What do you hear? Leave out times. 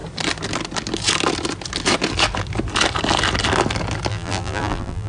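Trading-card pack wrapper being torn open and crinkled.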